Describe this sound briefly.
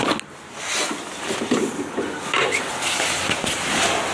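Light handling noise: a few small clicks and knocks over a low background hiss.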